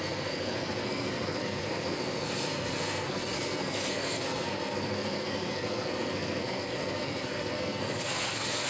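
Steady engine-like machine drone in the background. About one and a half to three and a half seconds in, short crackly peeling sounds of electrical tape being wound around a wire, and a loud hiss starts near the end.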